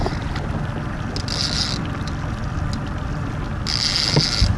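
Baitcasting fishing reel whirring in two short bursts, about one and a half seconds in and again near four seconds, under the pull of a hooked paddlefish. Wind and lapping water rumble low underneath.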